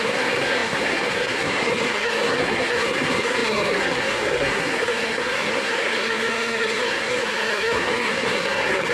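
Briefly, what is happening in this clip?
Electric hand mixer running steadily, its beaters whisking a thick batter of eggs, sugar, oil and cornstarch in a plastic bowl.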